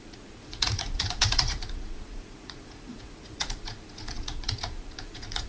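Computer keyboard being typed on in two quick runs of keystrokes, one about a second in and a longer one from about three and a half seconds in.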